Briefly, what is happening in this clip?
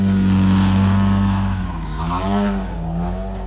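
A large radio-controlled aerobatic model airplane's engine and propeller at high power in flight.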